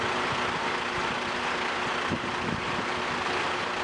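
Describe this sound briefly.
Heavy diesel vehicles idling at the roadside, a steady engine hum over a broad mechanical noise.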